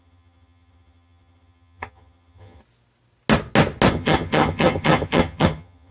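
Brass-headed mallet tapping a brass 16-gauge pinfire shotgun case set on a steel sleeve: a small click about one and a half seconds in, then about nine quick, even strikes, roughly four a second, each ringing briefly, and two more near the end.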